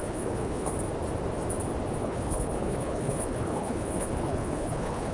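Insects chirping in short, high-pitched pulses at an even pace of about one a second, over a steady background hiss.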